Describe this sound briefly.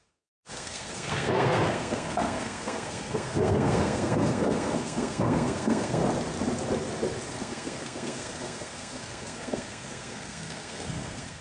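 Thunderstorm.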